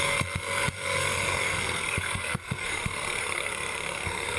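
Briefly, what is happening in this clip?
Racing kart engine running hard, heard from onboard the kart, its pitch falling and climbing again several times through the lap. Scattered brief sharp crackles and dropouts break through it.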